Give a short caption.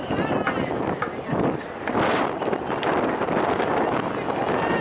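Continuous babble of many voices from spectators and players chattering and calling out at a softball game.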